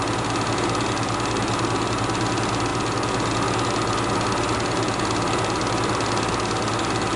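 Super 8 film projector running with a steady mechanical whir.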